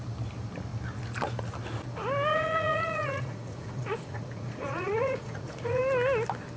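Newborn boxer puppy crying: four high squeals, the first long and steady, the later three shorter and wavering in pitch. A single sharp tap comes about one and a half seconds in.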